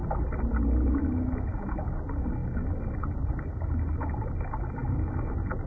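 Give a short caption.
Shallow, rocky river flowing over stones: a steady, low, muffled rushing and gurgling of water.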